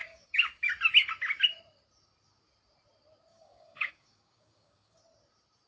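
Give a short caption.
Caged decoy bulbul singing.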